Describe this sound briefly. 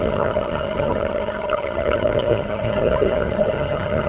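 Underwater pool sound picked up by a camera below the surface: a steady hum over low, muffled rumbling and swishing from swimmers and bubbles, with scattered sharp clicks and knocks.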